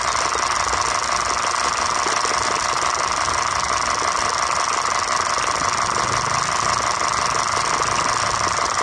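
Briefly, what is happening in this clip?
Miniature model water pump running steadily with a light mechanical rattle, mixed with a hiss of water.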